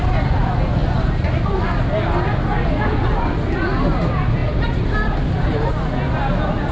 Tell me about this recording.
walking in the Traditional Markets, traffic sound, vendors peddling, Binaural recordings, Sony PCM D100+ Soundman OKM II